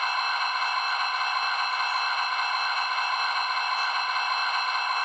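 Sound-decoder diesel engine sound from a DCC model of an Amtrak GE Dash 8-40 locomotive, running steadily through its small onboard speaker. It is tinny, with no bass and several steady whining tones.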